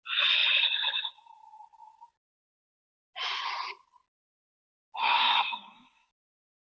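Three audible breaths by a person, each about a second long, spaced a couple of seconds apart.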